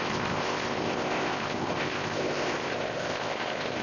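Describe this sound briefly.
Search and rescue helicopter flying low overhead: steady rotor and engine noise with a constant low hum.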